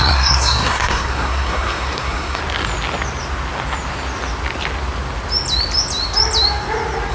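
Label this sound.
songbird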